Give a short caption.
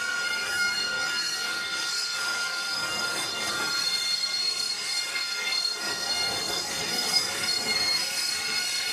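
Harrier jump jet's Pegasus turbofan whining steadily at low taxi power, a constant high whine of several pitches over a rushing hiss.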